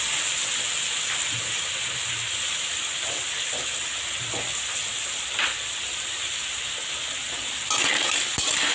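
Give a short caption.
Clams in their shells sizzling in a hot wok while a metal spatula stirs and tosses them: a steady sizzle under repeated clattering of shells and scraping of metal on the pan.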